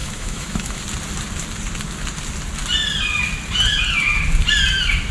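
A hawk calling: starting about three seconds in, a run of about four loud, piercing calls in quick succession, each one dropping in pitch, repeating a little faster than once a second.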